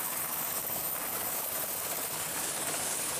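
Navy Seahawk helicopter hovering with a cargo sling load: steady rotor and turbine noise with a fast, even rotor beat.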